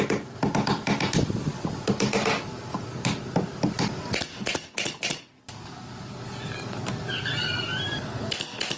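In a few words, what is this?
nail gun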